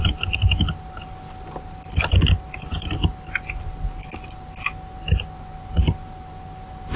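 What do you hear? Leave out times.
Computer keyboard typing in short irregular bursts, with a few louder single clicks in between.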